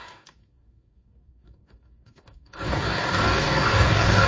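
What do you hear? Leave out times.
Corded Ryobi jigsaw with a metal-cutting blade running and cutting through the damaged aluminium skeg of a sterndrive lower unit.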